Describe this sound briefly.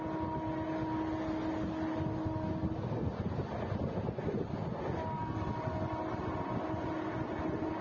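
Rushing wind and rail noise of a train running at speed, heard through an open coach door. Over it the electric locomotive's horn sounds in two long blasts.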